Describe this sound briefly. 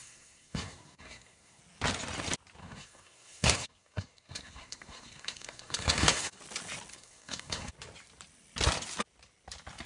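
Mountain bike riding on a dirt trail: tyres on dirt and the bike rattling over bumps, coming in irregular loud bursts with quieter stretches between.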